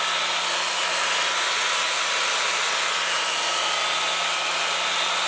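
Corded angle grinder fitted with a wire wheel, running steadily with a faint whine as it scrubs surface rust off a steel wheel hub.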